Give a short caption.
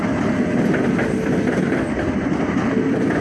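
Electric commuter train passing close by, its wheels clattering over the rail joints in a steady loud rumble. A warning tone beeps repeatedly over it.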